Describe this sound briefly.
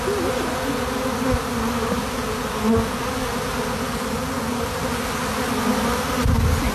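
A honeybee swarm humming steadily and close.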